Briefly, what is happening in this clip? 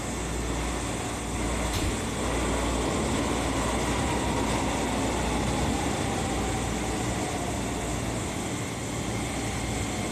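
An electric commuter train runs in on the next track and passes close alongside, rumbling, with a motor whine that falls in pitch. Beneath it is the steady low hum of the standing train's cab.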